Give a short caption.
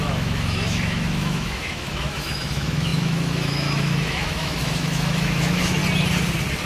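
Indistinct voices over a steady low hum of background noise.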